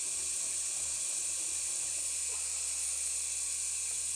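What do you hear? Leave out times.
CNC3018 desktop router's spindle running at high speed with a steady high whine.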